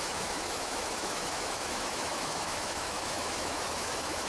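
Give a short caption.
Shallow forest stream running over a rocky bed: a steady rush and ripple of water.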